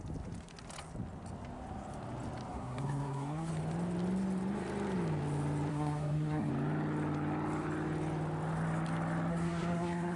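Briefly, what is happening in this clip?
A car driving past on the road.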